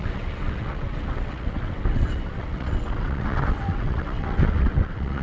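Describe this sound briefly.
An off-road vehicle driving slowly over a rutted dirt trail, picked up by a hood-mounted camera: a dense rumble of drivetrain and tyres on dirt, with a few jolts over the bumps.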